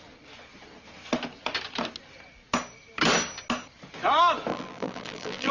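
Clatter and sharp knocks of objects being handled and something being opened, loudest a little after two and a half seconds in, followed near the end by a short voice sound.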